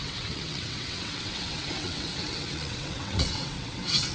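Steady rushing of a multi-jet gas wok stove burner, with a low hum beneath. About three and a half seconds in come two short metal knocks as the wok of fried shrimp is tipped against a strainer pot.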